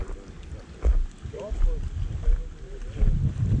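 Wind buffeting the microphone in uneven low gusts, about a second in and again toward the end.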